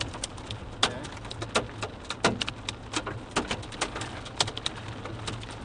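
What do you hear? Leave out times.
Hailstones and rain striking the roof and hood of a moving vehicle: a dense, irregular patter of sharp clicks and knocks over a steady low road hum.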